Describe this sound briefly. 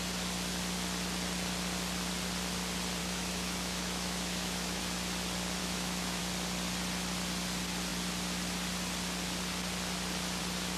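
Steady hiss with a constant low hum and no other sound: the noise of a blank stretch of old recording.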